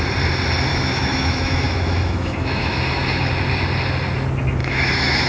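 Slow Ujjayi breathing, each breath drawn through a slightly closed throat as a soft hiss. There are three breaths of about two seconds each with short pauses between them, over a faint steady low hum.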